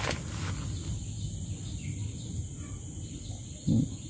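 Steady high-pitched insect chorus over a low background rumble, with a couple of light clicks under half a second in and a short low sound a little after three and a half seconds in.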